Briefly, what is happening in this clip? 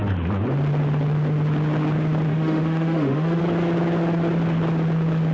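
Brushless electric motor and propeller of an RC model Cessna 182 running steadily at high throttle in flight, a loud even whine over a rush of air noise.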